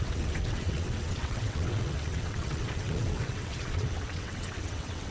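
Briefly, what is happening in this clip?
Steady crackling, rain-like noise over a low rumble.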